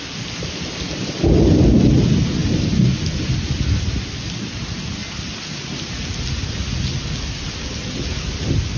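A sudden loud clap of thunder about a second in, rumbling on and slowly dying away, with a smaller swell near the end, over steady rain.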